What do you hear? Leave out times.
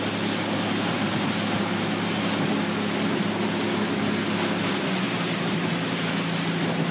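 A boat's engine running with a steady hum under the rush of its wake and wind buffeting the microphone.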